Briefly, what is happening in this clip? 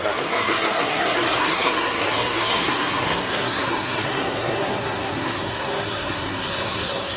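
Airbus A340-600 on final approach passing low overhead.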